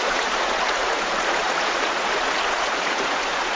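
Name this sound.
creek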